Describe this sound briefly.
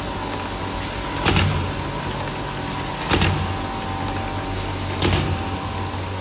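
Bottle packaging line machinery running.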